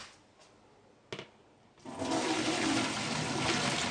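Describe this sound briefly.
Hot cooking water and boiled potatoes poured from a steel pot into a plastic colander in a stainless steel sink.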